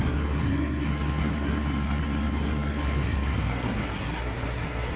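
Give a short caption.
Heavy diesel engine of a loaded logging semi-truck pulling slowly.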